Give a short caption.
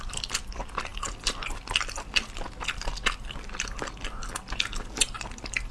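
Close-miked wet chewing and biting of spicy shellfish, with many short sharp clicks coming thick and irregular throughout.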